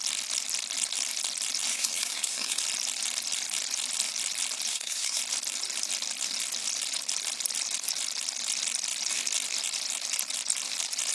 Sound effects > Animals
crayfish into cooler 1
Freshly caught Crayfish in a cooler, and their crackling words. Des écrevisses fraîchement pêchées dans une glacière, et leur langage de cliquetis et crépitements.
glaciere, crayfish, fishing, gambero, water, cooler, clicking, crackling, field-recording, crackle, crepitement, ecrevisse